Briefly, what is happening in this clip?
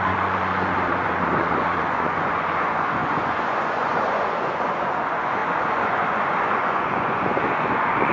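Airbus A380's four jet engines at takeoff power, a steady even roar through the takeoff run and initial climb.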